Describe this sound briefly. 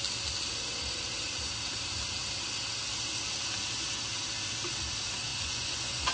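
Fiber laser cutting machine (Bystronic Bystar 3015 retrofitted with a 3 kW fiber source) cutting steel sheet: a steady hiss from the cutting head and cut.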